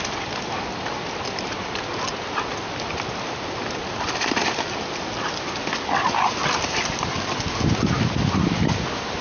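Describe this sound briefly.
Irregular paw thuds of two weimaraners galloping and chasing each other over grass and mud.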